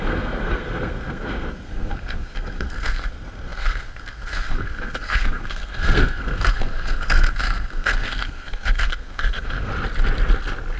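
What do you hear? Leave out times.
Strong wind buffeting the camera's microphone, a deep rumble that rises and falls in gusts.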